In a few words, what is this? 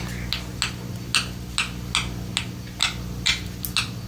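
budgerigar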